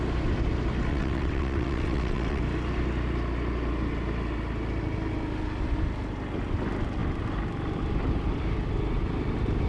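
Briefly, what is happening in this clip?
Yamaha Mio automatic scooter running steadily while being ridden along a rough rural path, its engine mixed with wind and road noise on the microphone.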